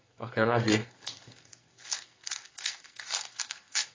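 A plastic 3x3 speedcube being turned by hand: a run of quick, irregular clicks and clacks as its layers are turned, starting about a second in.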